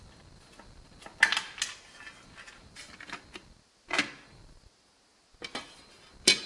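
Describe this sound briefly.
Metal parts of an old kitchen scale being handled and set down on a workbench: scattered light clanks and taps at irregular intervals.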